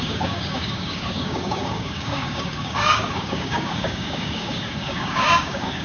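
Chickens clucking in the background, with two short calls about three and five and a half seconds in, over a steady low background noise.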